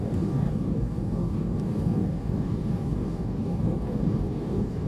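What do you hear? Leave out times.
Steady low rumble inside the cabin of an Airbus A320-214 on approach: its CFM56 engines and the airflow, with faint steady whining tones over the drone.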